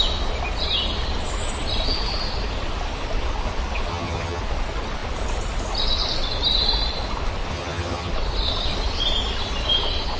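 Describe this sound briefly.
Birds chirping in short scattered calls over a steady background hiss.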